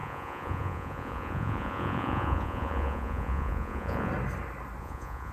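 A low rumble with a hiss over it that builds about half a second in, peaks midway and eases off toward the end.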